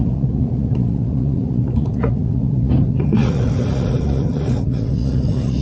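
Steady low hum of room tone, with a soft scratchy rustle lasting about a second and a half past the middle and a few faint ticks.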